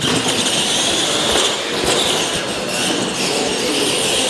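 Two Clod Buster-style RC monster trucks racing side by side, their electric motors whining steadily at speed.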